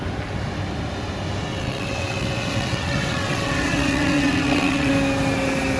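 Electric motor and propeller of a Phoenix Yak 54 radio-controlled aerobatic plane flying past, a whine that grows louder from about the middle and falls in pitch.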